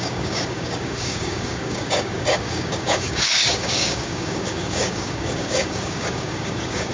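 Graphite pencil scratching on drawing paper in a few short, faint strokes, with one longer, louder scratch about three seconds in.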